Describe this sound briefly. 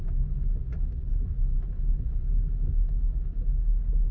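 A car driving along at a steady pace: a continuous low rumble of engine and road noise, with no clear rise or fall in engine speed.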